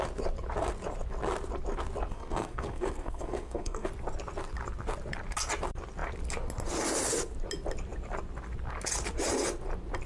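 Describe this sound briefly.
Close-miked eating of chewy spicy cold noodles (jjolbibimmyeon).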